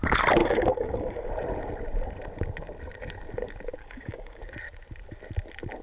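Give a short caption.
Seawater gurgling and splashing close to the microphone.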